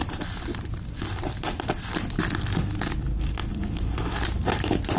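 Plastic parcel wrapping crinkling as it is handled and cut open with scissors: a run of irregular crackles and clicks, loudest just before the end.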